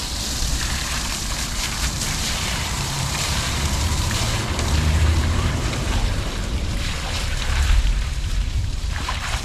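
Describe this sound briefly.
Steady rushing water noise.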